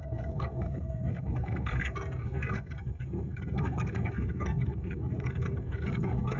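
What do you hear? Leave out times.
Car driving over a bumpy dirt field track, heard from inside the cabin: a steady low rumble of engine and tyres with frequent small knocks and rattles from the bumps.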